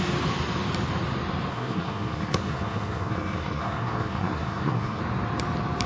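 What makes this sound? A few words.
car wash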